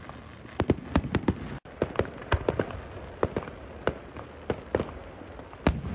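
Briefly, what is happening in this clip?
Fireworks display.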